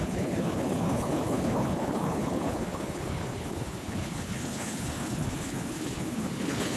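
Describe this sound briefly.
Sea waves breaking and washing up a coarse-sand beach in a continuous surf noise.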